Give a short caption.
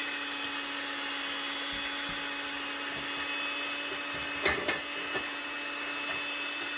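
Chefmate electric hand mixer running steadily, its beaters whirring through thin brownie batter in a ceramic bowl, with a steady motor hum.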